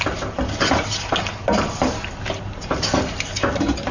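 A spoon stirring chicken and masala in a cooking pot, with irregular scrapes and clinks against the pot a few times a second.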